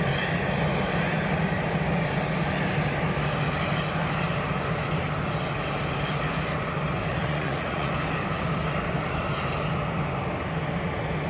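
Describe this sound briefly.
Airbus A320-214's CFM56 jet engines running steadily as the airliner taxis, a continuous low hum with engine noise.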